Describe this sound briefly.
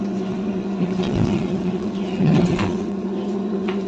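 Inside a moving BKM 321 trolleybus: a steady electrical hum that holds its pitch.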